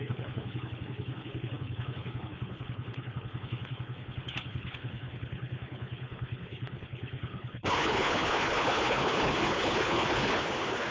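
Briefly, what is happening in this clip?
Motorcycle engine idling with a steady low throb.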